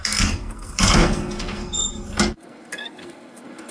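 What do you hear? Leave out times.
Foot-pedal mitre guillotine cutting a wooden picture-frame moulding.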